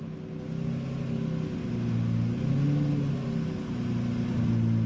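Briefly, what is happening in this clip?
Apollo Intensa Emozione's naturally aspirated 6.3-litre V12 idling steadily.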